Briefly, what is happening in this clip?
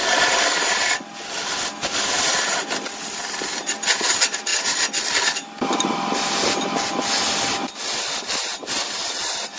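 Red incense wood spinning on a wood lathe against a hand-held turning tool: a rough, continuous scraping hiss over a faint steady whine.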